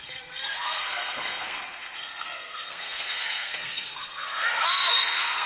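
A volleyball rally: the ball being struck and hitting the court, under many overlapping voices of players and spectators calling out, which grow louder about four and a half seconds in.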